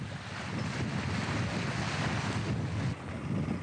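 Wind buffeting the microphone over the rush of sea water along a moving boat's hull, a steady noise that builds about half a second in.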